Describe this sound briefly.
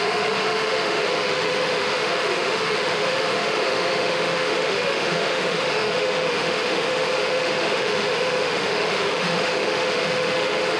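Nutribullet blender motor running steadily at full speed, blending a cup of chopped golden beetroot, fruit, frozen ginger and juice into a smoothie.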